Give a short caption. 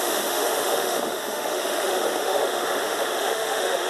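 Class 150 Sprinter diesel multiple unit pulling out and running past close by, its diesel engines under power with wheels rumbling on the rails.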